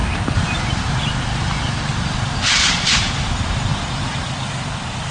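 Low, fluctuating rumble of wind buffeting the microphone. Two short hissy bursts come about two and a half seconds in. A single sharp knock near the end is the delivered cricket ball's impact at the batsman's end.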